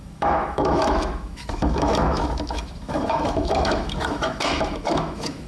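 3D-printed PLA plastic parts clicking and rattling as the shredder's blade shafts are set into the printed housing and worked by hand, the printed spur gears meshing. The sound comes as a run of irregular clicks and short clattering bursts.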